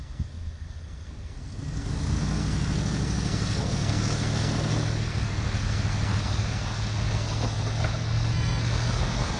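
Ford F-250's 6.2-litre V8 pulling away while towing a heavy load, its low engine note steady under the noise. About one and a half seconds in, rushing wind on the microphone and tyre hiss on the wet road rise and stay loud.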